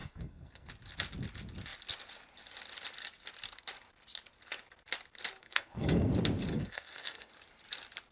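Plastic bag of garden soil being opened and handled: irregular crinkling and crackling of the plastic, with a louder, denser rustle about five and a half seconds in that lasts about a second.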